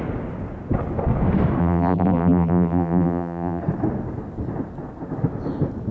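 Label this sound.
thunder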